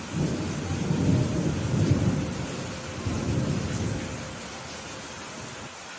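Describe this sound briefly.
Heavy rain falling steadily through a thunderstorm, with rolling thunder.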